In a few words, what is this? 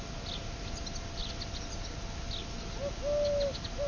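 birds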